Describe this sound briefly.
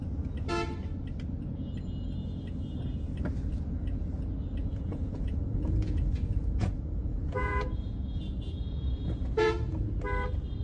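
City road traffic: a steady low rumble of engines and tyres, with car horns honking again and again in short toots from several vehicles.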